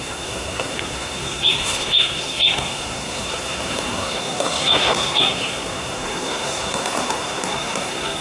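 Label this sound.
bird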